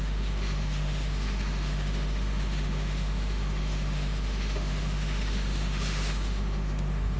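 Hot water poured from a tea kettle through a funnel into a hanging solar shower bag, a steady trickling stream, over a steady low hum that starts to pulse near the end.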